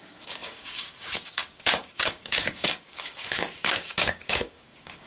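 A deck of oracle cards being shuffled by hand: a run of sharp, irregular card snaps, about three a second.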